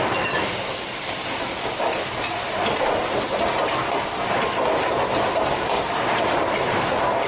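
A metal ladle scraping and clanking against a wok during fast stir-frying, the knocks quick and uneven, thickening from about one and a half seconds in, over a steady hiss of the gas wok burner and sizzling food.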